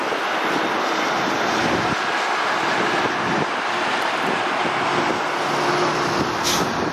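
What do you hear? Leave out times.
Steady highway traffic noise from cars and trucks passing.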